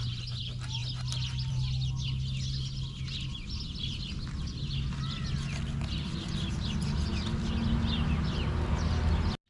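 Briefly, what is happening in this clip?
Outdoor yard ambience of many birds chirping densely, with a few chicken clucks and calls and a low steady hum underneath.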